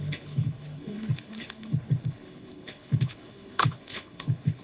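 Small clear plastic deli cup being turned and gripped in the hands: irregular sharp clicks and taps of fingers on the plastic, with low handling rumble between them.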